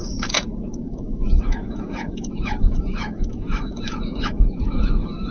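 Spinning reel cast and retrieve. Line hisses off the spool, the bail snaps shut with a sharp click about half a second in, and then the reel is cranked in a steady run of ticks, about three or four a second.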